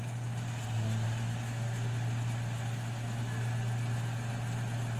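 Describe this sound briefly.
New Holland combine harvester's diesel engine and threshing machinery running as it harvests rice.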